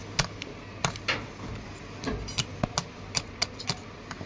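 Circlip pliers working the retaining ring inside the pulley bore of a car AC compressor's clutch: about ten sharp metal clicks at uneven spacing, over a steady low hum.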